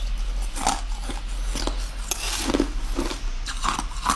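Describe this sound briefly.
A person biting and chewing mouthfuls of crushed coloured ice, with close, repeated crunches coming irregularly throughout.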